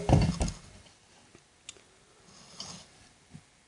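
Camera being picked up and repositioned by hand: bumps and rubbing on the body in the first second, then a few faint clicks as it is set down and settled.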